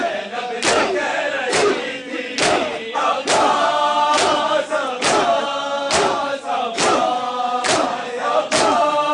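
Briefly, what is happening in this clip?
A crowd of men chanting a noha together while beating their chests in unison.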